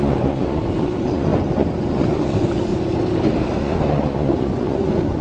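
Strong wind buffeting the microphone on a boat over choppy sea, a steady rushing noise with a faint hum that comes and goes underneath.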